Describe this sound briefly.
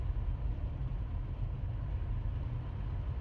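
Steady rumble of road and engine noise inside a moving car's cabin.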